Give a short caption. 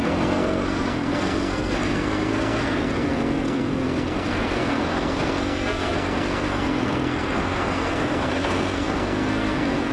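Single-cylinder dual-sport motorcycle engine running under way, loud and continuous, its pitch wavering up and down with the throttle.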